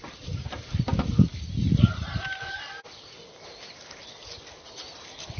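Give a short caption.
Artificial turf and a wooden box being handled and fitted by hand, with rumbling gusts of wind on the microphone. Two short loud hisses and a few faint bird chirps come through.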